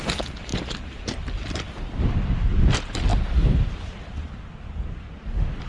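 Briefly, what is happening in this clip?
Wind buffeting the camera microphone in a low, uneven rumble, with scattered clicks and rustles of the camera being handled and moved.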